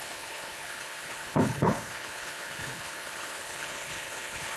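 Diced dosakai (yellow cucumber) and tomatoes sizzling gently in oil in a stainless steel pan, a steady hiss. About one and a half seconds in come two sharp knocks against the pan, close together.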